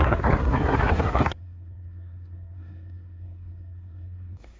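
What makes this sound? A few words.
wind noise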